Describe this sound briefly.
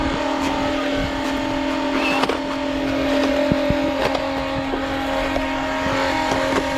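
Nerf blaster flywheel motors spinning with a steady electric whine, with scattered sharp clicks and knocks.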